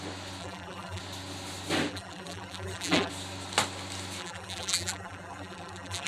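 Handling noise: a few scattered knocks and clacks, one sharper click in the middle, and a brief rustle near the end, over a steady low electrical hum.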